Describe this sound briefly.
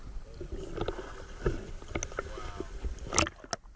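Sea water sloshing and splashing around an action camera moving between the surface and underwater, with irregular sharp knocks and bubbling.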